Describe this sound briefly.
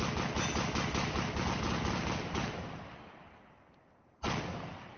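AR-15 rifle fired through a Franklin Armory BFSIII binary trigger set to binary, which fires one shot on the pull and one on the release.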